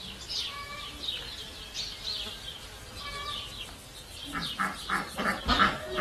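Birds chirping and whistling with short, repeated calls. About four and a half seconds in comes a run of louder, harsher calls from larger birds, likely domestic fowl.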